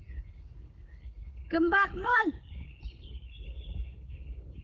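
A high-pitched voice calls out once, two drawn-out arching syllables, about one and a half seconds in, over faint birdsong in the background.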